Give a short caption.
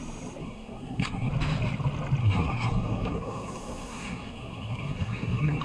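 Scuba diver breathing underwater through a regulator.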